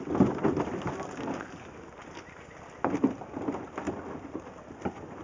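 Irregular splashing and knocking at a river's edge as a plastic kayak is boarded, with a louder knock about three seconds in.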